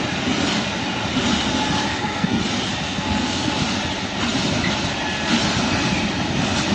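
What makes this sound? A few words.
freight train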